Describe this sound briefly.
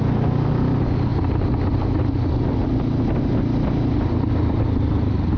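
Honda CB500X's parallel-twin engine running steadily under way on a road ride.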